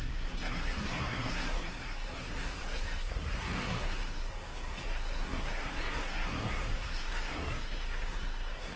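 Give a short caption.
Wind buffeting the microphone while riding a mountain bike, over a steady low rumble with frequent short knocks from the bike going over the trail.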